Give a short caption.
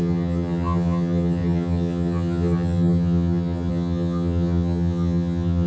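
An engine running steadily at idle, with a constant low drone.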